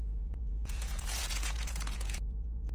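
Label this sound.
paper wrapper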